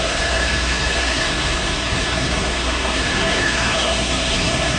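Steady helicopter noise heard faintly: a low rumble under an even hiss, with two thin steady whines.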